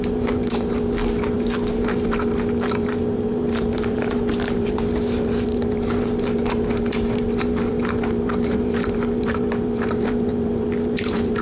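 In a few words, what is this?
chewing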